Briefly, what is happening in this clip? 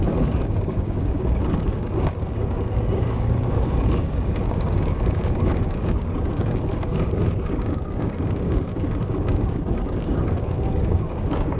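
Jeep driving along a rough dirt trail: a steady low engine and tyre drone, with frequent small rattles and knocks from the bumps.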